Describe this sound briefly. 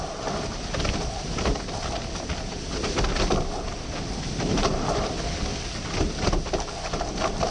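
Wind buffeting a bow-mounted action camera's microphone, with water rushing and splashing past a sailing catamaran's hulls at speed; loud and gusty, with many sharp spray hits.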